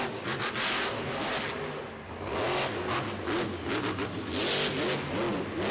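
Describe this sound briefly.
Monster truck's supercharged big-block V8 revving hard and backing off again and again during a freestyle run, its pitch rising and falling throughout. Frequent sharp bangs are mixed in.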